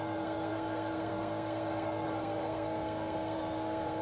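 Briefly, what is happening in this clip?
Hydraulic press's pump motor running with a steady hum while the ram slowly squeezes a roll of duct tape flat.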